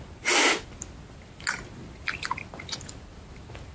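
A person chewing a mouthful of small chewy, sugar-coated sour sweets: a short burst of breath about half a second in, then scattered soft wet clicks and smacks from the mouth.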